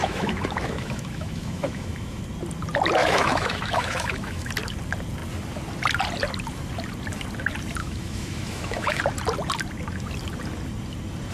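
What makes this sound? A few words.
kayak paddle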